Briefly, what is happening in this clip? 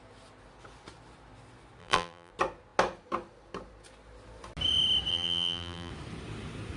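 Sheets of paper handled on a wooden desk.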